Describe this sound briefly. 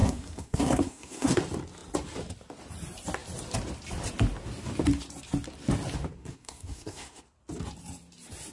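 Cardboard box being opened by hand.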